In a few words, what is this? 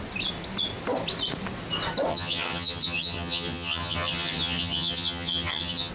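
chicken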